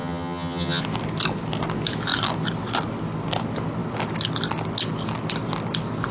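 A person chewing a mouthful of boiled silkworm pupae (beondegi): faint wet mouth clicks and small crunches starting about half a second in, with a few sharper clicks among them.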